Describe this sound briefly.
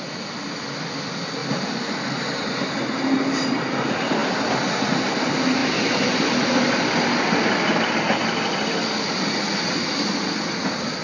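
Train passing by.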